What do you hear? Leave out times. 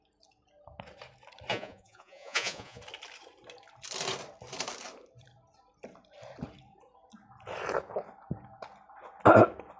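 Close-up eating sounds: fingers mixing and squishing rice with dal on a steel plate, with several sharp, crisp crunches of papad being crushed and chewed.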